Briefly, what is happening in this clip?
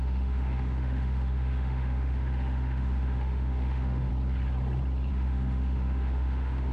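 A ship's engine running steadily: a loud, constant low drone with several steady humming tones that do not change in pitch.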